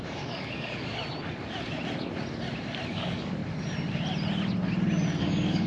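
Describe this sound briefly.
Small birds chirping and singing throughout, over outdoor background noise.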